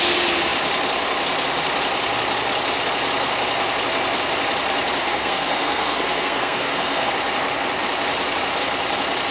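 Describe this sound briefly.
Mack Granite dump truck's diesel engine running steadily.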